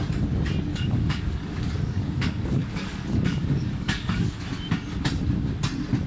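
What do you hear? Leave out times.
Moving passenger train heard from an open carriage door: a steady heavy rumble of the coaches running on the rails.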